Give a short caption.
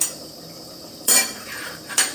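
A few clinks and knocks of a metal ladle against an aluminium cooking pot and other kitchen utensils.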